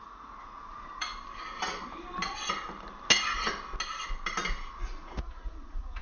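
A spoon scraping and clinking against a bowl while scooping out chocolate sauce. It is a quick, uneven run of strokes that starts about a second in and stops shortly before the end, over a faint steady hum.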